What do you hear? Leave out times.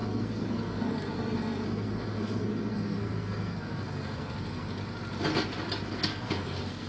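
Small boat engine running at a steady low speed, a constant low hum. A few sharp knocks and clicks on the wooden hull stand out.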